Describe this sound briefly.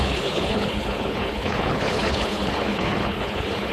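Tugboat's engine running steadily under way, a constant low drone, with the rush of water along the hull and wind buffeting the microphone.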